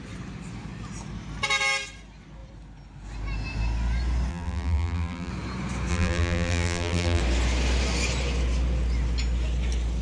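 A vehicle horn honks once briefly, then a heavy dump truck passes close by, its engine rumble building from about three seconds in and staying loud.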